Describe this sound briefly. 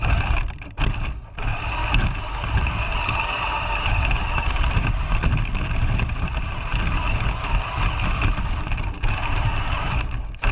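Battery-powered RC 4x4 truck's electric motor and drivetrain whining steadily as it drives through snow, heard close up from the truck itself.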